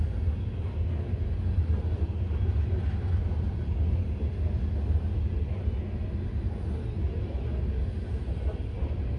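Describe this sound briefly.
Freight train of open-top hopper cars rolling past at close range: a steady rumble of steel wheels on the rails.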